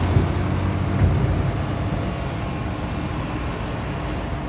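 Crawler excavator's diesel engine running under load, a deep drone that eases off about a second in, with a couple of short knocks; steady engine noise continues after that.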